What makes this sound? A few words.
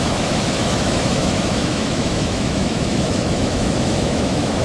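ocean surf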